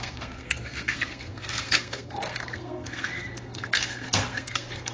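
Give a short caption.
Aluminium foil crinkling and crackling in irregular clicks as fingers press and rub it over a coin, over a steady low hum.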